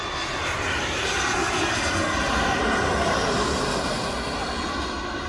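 Jet engines of an Airbus A320-family airliner passing low. The noise grows louder to a peak about two and a half seconds in, then fades, with its pitch falling as the plane goes by.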